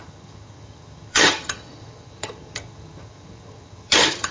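Two sharp hammer blows on a steel punch, about one and a half seconds in and again near the end, driving the roll pin that fixes the new gear onto a TH400 (Turbo 400) governor. Each blow is followed by a lighter tick or two.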